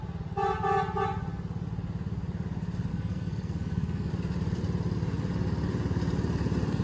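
Horn of a ride-on miniature diesel-outline locomotive: one blast ends just after the start, then a second short blast about half a second in. Under it the locomotive's small engine runs steadily with a pulsing beat, growing louder as the train approaches.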